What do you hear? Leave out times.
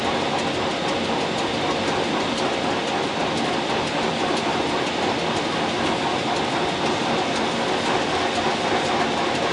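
Rhaetian Railway Ge 6/6 I 'Crocodile' electric locomotive running on narrow-gauge track: steady wheel-on-rail running noise with a steady hum underneath.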